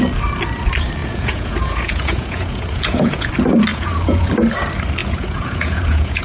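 Eating at a table: a fork and spoon clicking now and then against a plate, the sharpest click about four and a half seconds in, over a low steady hum.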